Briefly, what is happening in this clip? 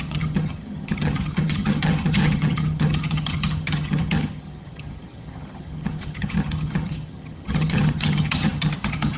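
Typing on a computer keyboard.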